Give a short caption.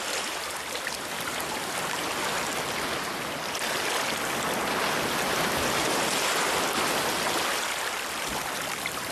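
Ocean surf: waves washing in and drawing back, in slow swells, with three louder ones.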